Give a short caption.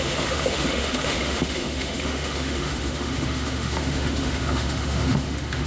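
Water running steadily from a kitchen faucet into a stainless steel sink, splashing over a hand held under the stream.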